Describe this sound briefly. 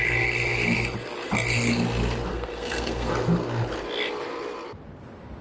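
Hollow-chisel mortiser boring a square mortise into hardwood: the motor runs under load while the auger and chisel grind and rasp through the wood in two long plunges.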